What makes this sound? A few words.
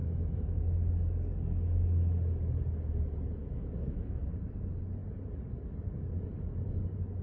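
background rumble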